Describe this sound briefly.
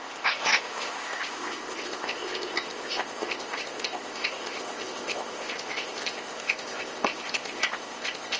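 A cat lapping water.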